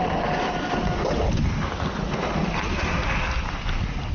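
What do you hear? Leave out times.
Mountain bike rolling fast down a dirt trail: tyres on packed dirt and the bike rattling, under a rumble of wind on the microphone.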